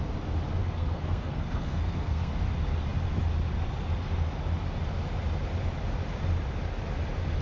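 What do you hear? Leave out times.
Large diesel buses idling, a steady low rumble mixed with street traffic noise.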